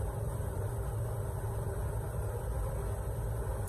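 A steady low rumble, then right at the end a sudden loud hiss as an Iwata gravity-feed spray gun (1.3 mm nozzle) is triggered and blasts a spray of mist from its nozzle.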